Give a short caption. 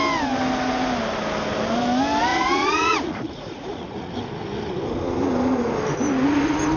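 FPV miniquad's 2407 brushless motors whining in flight, the pitch rising and falling with the throttle.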